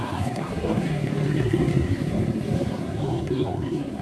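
A motor vehicle engine running steadily close by, with people's voices in the background.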